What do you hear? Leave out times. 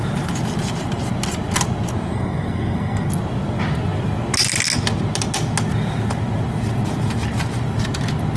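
Small clicks and clinks of a precision Phillips screwdriver and tiny screws as the keyboard screws come out of a Dell D620 laptop.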